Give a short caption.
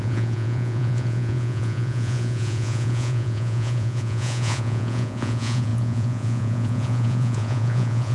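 A Persian cat purring steadily and without a break while being scratched under the chin, a sign of contentment.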